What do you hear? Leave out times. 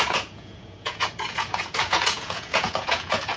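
Reciprocating saw blades and their packaging being handled: light clicks and clinks in short, irregular clusters.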